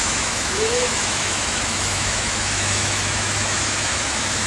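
Heavy rain pouring down in a cloudburst: a steady, dense hiss. A low steady hum joins about two seconds in.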